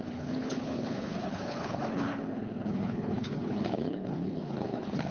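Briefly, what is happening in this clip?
Several V8 demolition-derby car engines revving at once, their pitches rising and falling in long, overlapping sweeps.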